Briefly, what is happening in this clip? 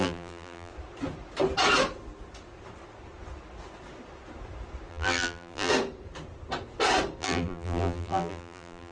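Sheet-metal radiator core support of a 1976 Chevy C10 scraping and rubbing against the truck's front end as it is pulled and rocked to work it loose.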